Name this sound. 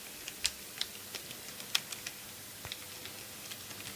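model train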